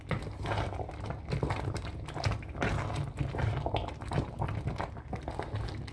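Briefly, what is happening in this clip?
Wooden spatula stirring thick ogbono soup in a metal pot, making soft, irregular scrapes and knocks.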